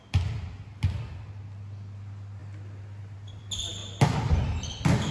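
Volleyball being played in a gymnasium: four sharp slaps of hands on the ball, two in the first second or so and two more later in the rally, with players shouting calls around the later hits. A steady low hum runs underneath.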